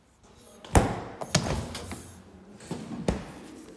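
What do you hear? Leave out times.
Refrigerator doors being shut.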